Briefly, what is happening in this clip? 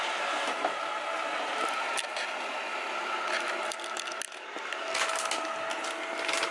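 iClebo robot vacuum cleaner running.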